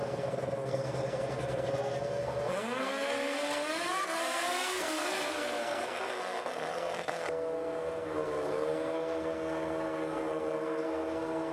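Drag-racing motorcycle engines held at a steady rev on the start line, then a launch about two and a half seconds in: the engine note climbs in steps through several gear changes as the bike accelerates away down the strip. Near the end a steady engine note from bikes idling on the line.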